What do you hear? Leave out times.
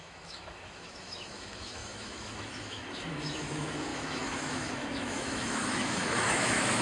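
KiHa 40 diesel railcar train approaching, passing close by and fading away: the diesel engine runs under the clatter of wheels over the rail joints, with a high wheel squeal as it takes the curve.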